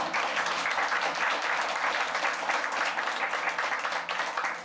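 Applause from a roomful of people: many hands clapping at once in a steady, dense patter.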